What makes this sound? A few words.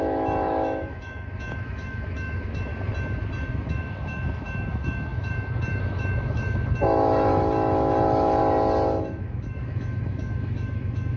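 train horn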